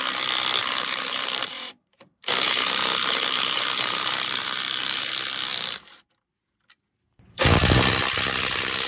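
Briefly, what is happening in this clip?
Cordless impact wrench running in several long bursts, hammering at the bolts that hold a truck's plastic step panel. Each burst starts and stops abruptly.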